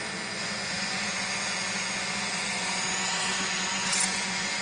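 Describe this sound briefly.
DJI Mavic Pro quadcopter propellers humming steadily in flight, their pitch shifting slightly as the drone manoeuvres.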